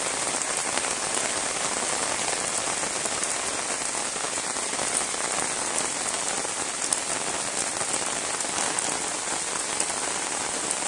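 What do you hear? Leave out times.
Heavy rain pouring steadily on a wet concrete lane and tiled roofs, a continuous even hiss of drops with no letup.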